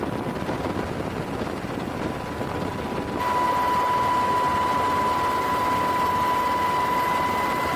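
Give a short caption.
Steady rushing noise of military aircraft in flight.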